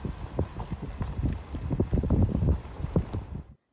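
Irregular knocks and thumps, several a second, over a low rumble, cut off suddenly near the end.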